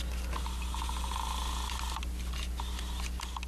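A few faint clicks and taps of plastic DVD and Blu-ray cases being handled, over a low steady hum.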